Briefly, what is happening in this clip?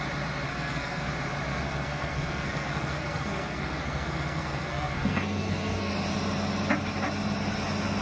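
Heavy diesel engines of an excavator and a loaded dump truck running steadily at close range.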